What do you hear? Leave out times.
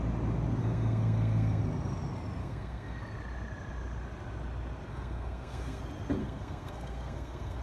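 Heavy diesel truck engines running.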